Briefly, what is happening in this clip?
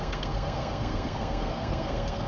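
Flight-deck noise of a Boeing 737-400 rolling out along the runway after touchdown: a steady rumble and rush from its CFM56 engines and wheels, with a faint steady whine and a few sharp clicks.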